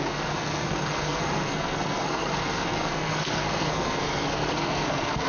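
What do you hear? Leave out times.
A vehicle engine running steadily under rough outdoor noise.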